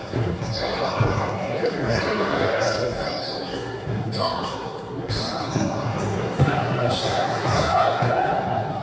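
Sounds of an indoor basketball game on a hardwood court: a basketball bouncing, short high sneaker squeaks and spectators' voices chattering, in the echo of a large gym.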